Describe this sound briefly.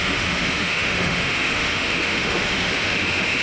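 Electric motor and propeller of a GWS Slow Stick RC airplane running steadily, heard from a camera on board.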